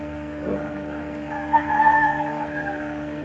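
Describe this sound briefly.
Steady electrical hum.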